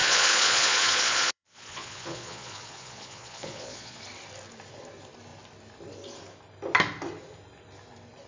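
Loud sizzling as a ground masala paste of chillies, spices and onion is poured into hot oil and fried onion in a frying pan; it cuts off abruptly about a second in. After that the paste sizzles quietly while a wooden spatula stirs and scrapes it, with one sharp knock about six and a half seconds in.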